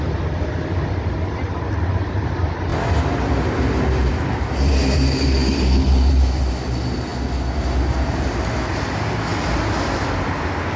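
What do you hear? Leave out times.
Trams running through a tram stop.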